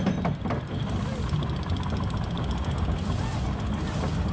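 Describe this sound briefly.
SBF Visa family roller coaster train running along its steel track.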